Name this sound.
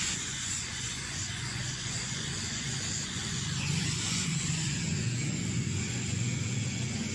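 roar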